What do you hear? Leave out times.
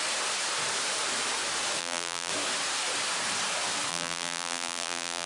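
Steady, even rush of falling water from an underground waterfall inside a limestone cave.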